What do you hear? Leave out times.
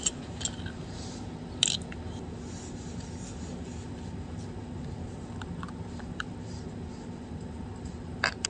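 Small plastic vitamin spray bottle being handled: a scatter of light clicks from the cap and bottle.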